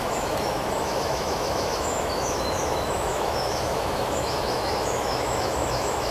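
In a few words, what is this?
ambient noise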